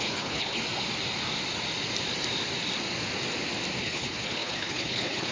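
Steady rush of fast, swirling tailwater below a hydroelectric dam, with a few faint ticks.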